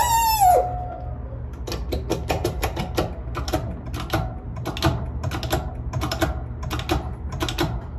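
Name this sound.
press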